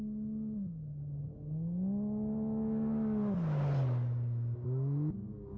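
Side-by-side UTV race car's engine pulling hard at steady high revs as it passes close on a dirt course, with a hiss of tyres and thrown dirt as it goes by. The engine pitch drops about 3.5 s in as it passes. Near the end it cuts abruptly to another race vehicle's engine running in the distance.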